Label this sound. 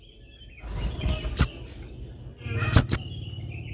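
spiderhunter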